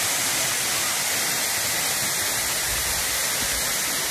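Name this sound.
waterfall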